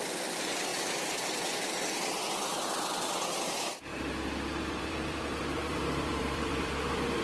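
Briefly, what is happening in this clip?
New Holland TC5.30 combine harvester running while cutting rice: steady engine and machinery noise.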